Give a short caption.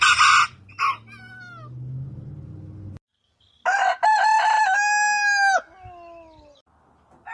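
Roosters crowing.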